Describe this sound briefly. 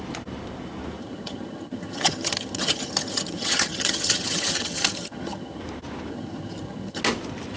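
Smartphone unboxing handling: plastic wrap and packaging crinkling and tearing, with cardboard box parts being handled.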